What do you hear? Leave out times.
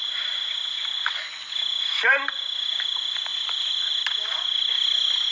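Night chorus of insects, a steady high-pitched buzz, with a frog calling.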